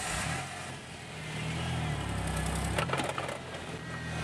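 1993 Ford Explorer Sport's 4.0-litre V6 engine revving up and down under load as the truck climbs a steep sandy ledge, with a few sharp cracks about three seconds in.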